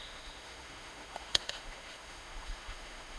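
A river flowing steadily nearby, a constant rushing hiss. About a second in, a sharp double click, a metal spoon knocking against the camping pot, with a couple of softer knocks a second later.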